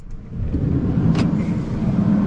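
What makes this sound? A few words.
sliding door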